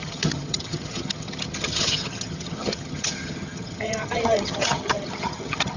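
Wood campfire of split logs crackling, with sharp pops scattered throughout, the loudest a little over two and a half seconds in. Faint voices are heard about three and a half seconds in.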